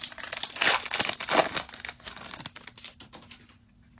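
Foil wrapper of a trading-card pack crinkling and tearing as it is opened by hand, in a run of crackly rustles, loudest about one and one and a half seconds in, dying away near the end.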